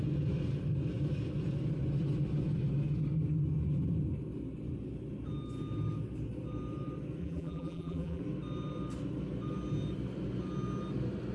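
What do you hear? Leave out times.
Compact track loader plowing snow.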